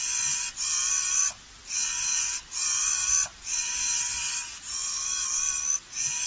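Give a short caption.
PQ12 micro linear actuator's small motor whining faintly as it drives its rod in and out, tracking the bending of a flex sensor.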